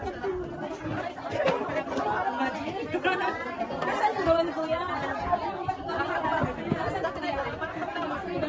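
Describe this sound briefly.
Many people talking at once, a steady babble of overlapping voices with no one voice standing out.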